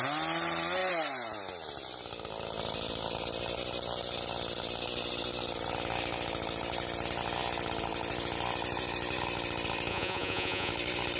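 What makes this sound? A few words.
chainsaw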